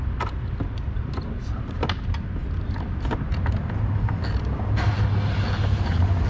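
Scattered light clicks, knocks and creaks of hands working down beside a Corvette's plastic engine cover, over a steady low hum. A hissing rustle thickens in the last two seconds.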